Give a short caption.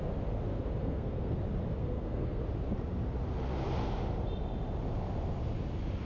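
Vehicle driving on a city road at night: steady engine hum and road noise.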